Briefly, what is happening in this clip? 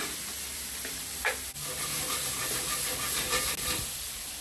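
Carrots and asparagus sizzling as they sauté in hot pans over an open wood fire, with a wooden spatula stirring and knocking against the pan over and over.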